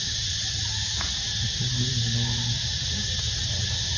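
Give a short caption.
Steady, unbroken insect chorus, high-pitched and even, with faint voices now and then underneath.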